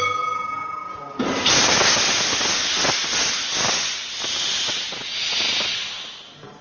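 Large six-cylinder diesel engine turned over on compressed air, with its cylinder valves open and no fuel injected, as a check for water or fuel in the cylinders. A steady whistling note of air comes first. Then, about one and a half seconds in, comes loud hissing in pulses that slow and fade out.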